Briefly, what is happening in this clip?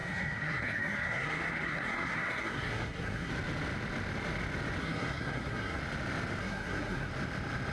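1978 Honda GoldWing's flat-four engine running at road speed under a steady rush of wind and road noise.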